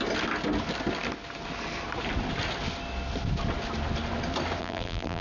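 Sharp knocks and scraping from cemetery workers handling objects inside an open tomb vault during a burial, the loudest cluster about half a second in and a few more knocks later.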